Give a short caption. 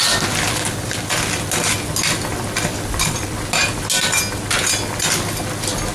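Metal spatula scraping and clanking against an aluminium wok as mantis shrimp in sauce are stirred, many quick strokes over a low sizzle from the simmering pan.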